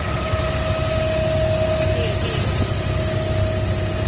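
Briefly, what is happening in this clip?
Abra water taxi's diesel engine running steadily while under way: a low drone with a constant whine on top.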